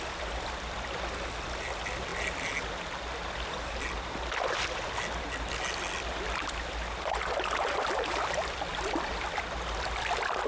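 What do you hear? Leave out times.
Creek water running steadily over shallow riffles, with several sharp splashes over it.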